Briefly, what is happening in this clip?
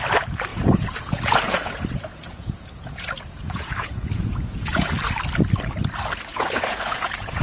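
Water splashing and sloshing in irregular strokes, with wind rumbling on the microphone.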